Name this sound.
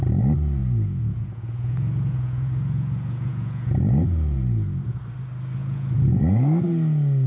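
car exhaust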